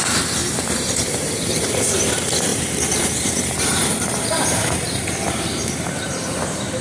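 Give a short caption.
City street ambience: a steady background hiss with scattered light taps and clicks.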